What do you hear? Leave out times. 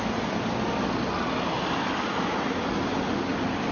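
A convoy of emergency vehicles (fire engines, vans and ambulances) drives past one after another. Their diesel engines run steadily and the tyres hiss on the road, with no sirens sounding.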